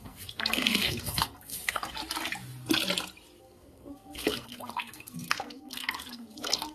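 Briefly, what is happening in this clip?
Water trickling and splashing, with irregular drips and a few louder surges.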